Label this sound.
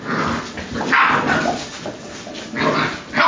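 puppy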